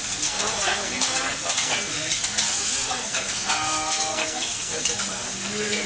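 Steaks sizzling on a hot steel teppanyaki griddle, with a metal spatula scraping and tapping across the plate in quick, irregular strokes.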